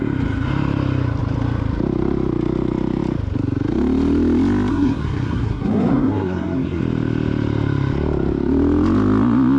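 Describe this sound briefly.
Honda CRF450R's single-cylinder four-stroke engine revving hard and backing off over and over as the dirt bike is ridden around a motocross track.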